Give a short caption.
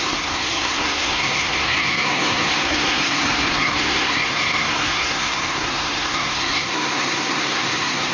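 Band sawmill running, its blade sawing lengthwise through a teak log over a steady machine hum; the hiss shifts abruptly a few times.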